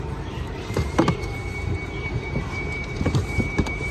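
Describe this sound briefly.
Scattered small taps and scrapes from a paintbrush dabbing resin onto a fibreglass roof sheet and being dipped into a bucket, over a steady low rumble and a faint steady high tone.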